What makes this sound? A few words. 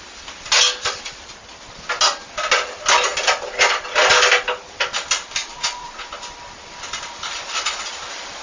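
blasting cabinet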